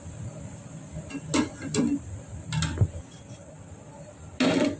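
A wire-mesh skimmer knocking against the kadhai and the bowl while fried Manchurian balls are lifted out of hot oil: four sharp metallic knocks, the loudest near the end, over a faint steady sizzle of frying oil.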